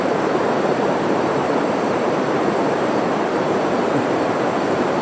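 Steady, even rush of river water flowing below the bridge.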